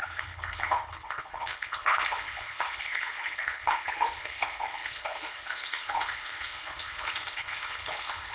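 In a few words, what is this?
frying onions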